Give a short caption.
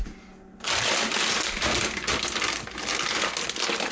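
Dense crackling and crinkling as a plastic bag of frozen diced potatoes is handled and emptied into a hot oiled frying pan.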